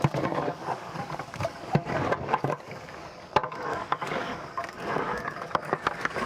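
Raw mutton pieces sliding off a steel plate and dropping into a large pot of thick masala, with irregular sharp knocks and scrapes of metal against the pot.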